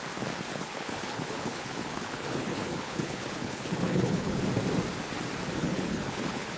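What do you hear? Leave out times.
Heavy rain falling steadily on an umbrella overhead.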